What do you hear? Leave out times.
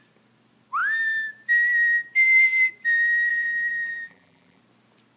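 A person whistling a tune in five short phrases with pauses between them, mostly held level notes, some starting with an upward slide.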